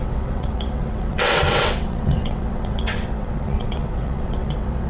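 Scattered light clicks of a computer keyboard and mouse over a steady low hum. About one and a half seconds in comes a short, loud burst of hiss lasting about half a second.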